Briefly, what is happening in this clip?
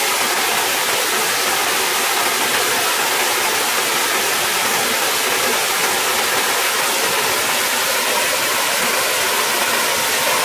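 Small forest stream running over rocks: a steady rush of water.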